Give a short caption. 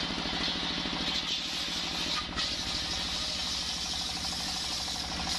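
Single-cylinder horizontal diesel engine running steadily with an even low pulse, belt-driving a circular saw bench.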